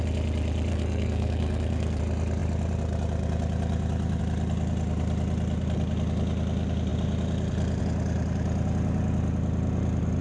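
1969 Corvette's 427 big-block V8 idling steadily through its side-exit exhaust pipes, with no revving.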